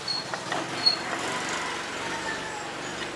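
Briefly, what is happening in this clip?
A rooster crowing in the background, over a string of sharp metallic clicks and taps from the motorcycle's aluminium cylinder head cover and its bolts being handled.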